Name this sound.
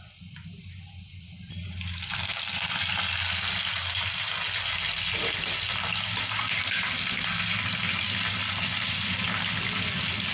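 frying food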